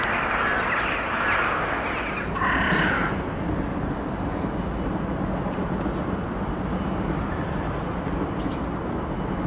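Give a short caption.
A large flock of crows calling at their roost.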